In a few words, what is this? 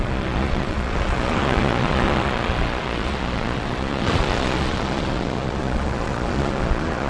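ocean waves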